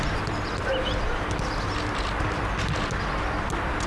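Footballs being kicked back and forth in a passing drill: sharp, irregular thuds roughly once a second over a steady outdoor background.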